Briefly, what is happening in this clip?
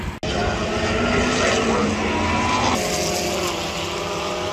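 Open-wheel single-seater race cars running hard past on the circuit, their engine notes rising as they accelerate and dropping sharply at gear changes.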